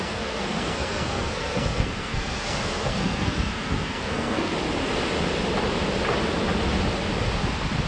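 Strong thunderstorm wind with heavy, wind-driven rain: a loud, steady rush of noise, with gusts buffeting the microphone.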